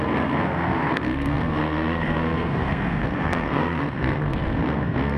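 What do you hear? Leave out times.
450-class motocross bike engine at race pace, heard close from the rider's helmet, revving hard and falling back repeatedly through gear changes and corners, with other bikes' engines close by.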